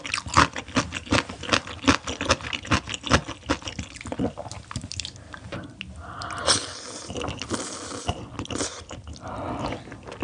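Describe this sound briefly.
Close-miked eating sounds: rapid crunchy chewing of napa cabbage kimchi, with wet chewing and a few slurps of seaweed-oyster kalguksu noodles.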